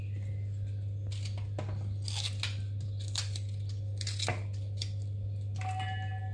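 Knife slicing fresh okra pods lengthwise by hand, with a short crisp tearing crunch at each cut, several cuts spaced irregularly. A steady low hum runs underneath.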